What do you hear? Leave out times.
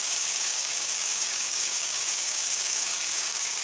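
BBQ-marinated pork fillet steaks frying in a pan of bubbling sauce and fat: a steady high sizzle.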